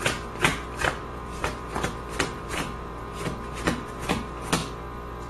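Playing cards dealt one at a time from the hand onto a pile on a wooden table: a dozen or so soft card slaps, a little under three a second, stopping about four and a half seconds in. A faint steady hum runs underneath.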